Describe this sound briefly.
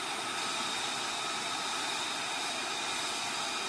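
F-35A Lightning II's F135 turbofan running at idle during hot-pit refuelling: a steady jet noise with high, even whining tones.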